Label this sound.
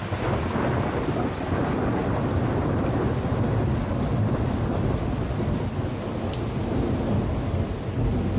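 thunder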